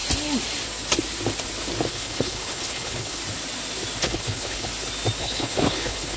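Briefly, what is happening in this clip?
Loose soil and stones pulled away by hand from a hole in an earth bank: scattered short knocks, clicks and rustles over a steady background hiss.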